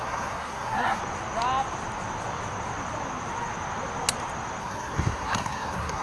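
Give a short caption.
Open-air sports-field ambience: faint distant voices calling out across a soccer pitch over a steady high-pitched drone.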